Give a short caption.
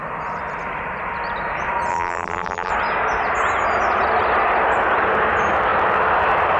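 An Airbus A330's Rolls-Royce Trent 700 jet engines at landing power as the airliner comes in to land, a rushing roar with a steady whine that grows louder as it nears.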